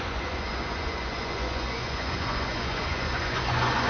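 Water rushing through a 4-inch check valve and its piping as a VFD-driven pump ramps the flow up toward about 560 gallons per minute. It is a steady rushing noise that grows a little louder near the end.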